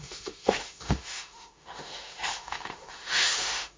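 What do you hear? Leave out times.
Thick sheet of drawing paper being slid and turned on a desk: a few soft knocks and rustling swishes.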